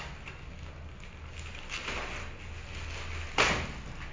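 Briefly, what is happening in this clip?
Plastic parcel wrapping being torn open and crumpled by hand, in irregular crackles.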